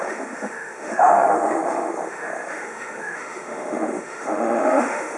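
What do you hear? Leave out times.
Young Magyar vizsla puppies growling and whining while they tussle with their mother, in several short bouts.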